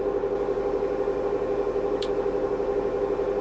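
A steady mechanical hum made of several fixed tones, with one faint tick a little past the middle.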